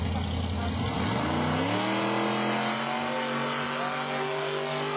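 Mud drag buggy's engine revving up hard on launch, its pitch climbing steeply over about a second, then held steady at high revs as it runs down the dirt track.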